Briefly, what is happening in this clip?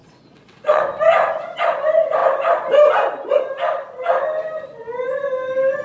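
Dogs barking in repeated short bursts.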